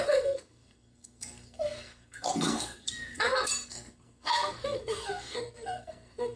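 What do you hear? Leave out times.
A young girl laughing in repeated bursts, with short gaps between them.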